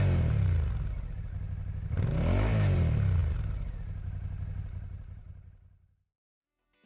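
Suzuki SV650's 645 cc V-twin breathing through a Yoshimura R-77J Cyclone slip-on muffler, revved twice in neutral from idle to about 5,000 rpm, the revs rising and dropping back each time. It then idles before fading out about five and a half seconds in.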